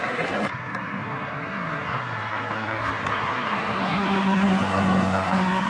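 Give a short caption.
Aircraft engine noise: a steady low drone.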